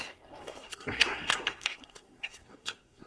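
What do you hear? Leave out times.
Noodles being slurped up in repeated quick slurps, with chewing between them.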